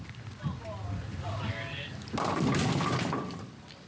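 Bowling ball rolling down the lane with a low rumble, then crashing into the pins about two and a half seconds in, a loud clatter that fades over about a second. The shot leaves the 2 pin standing.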